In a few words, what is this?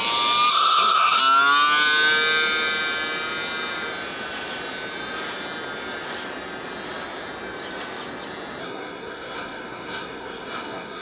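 RC airplane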